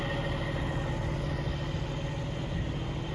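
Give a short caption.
Cummins diesel engine of a Freightliner Century truck idling steadily with an even low hum.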